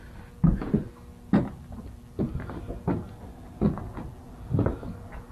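Footsteps on old wooden attic floorboards: a dull thud at walking pace, roughly one step a second.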